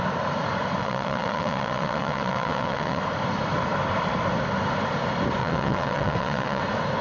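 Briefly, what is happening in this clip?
Light turbine helicopter running on the ground with its main rotor turning: a steady engine whine over rotor noise, unchanging throughout.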